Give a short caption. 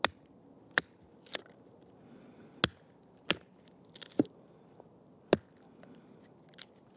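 Gränsfors axe chopping and splitting firewood on a stump chopping block.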